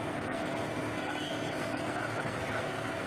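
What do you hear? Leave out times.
Old self-propelled combine harvester running steadily while threshing grain: a loud, even mechanical noise of engine and threshing works.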